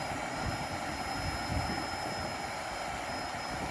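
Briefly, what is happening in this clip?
Dyson DC33 upright vacuum cleaner running flat out with a steady motor whine while its hose sucks muddy water into the clear bin.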